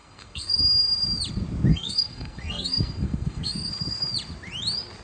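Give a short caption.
A sheepdog handler's whistle commands to a working Border Collie: long level high whistles alternate with short upward-sweeping ones, often in quick pairs, directing the dog as it moves the sheep. A low rumble runs underneath.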